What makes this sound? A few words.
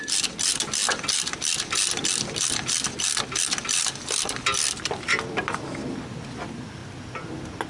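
ratchet wrench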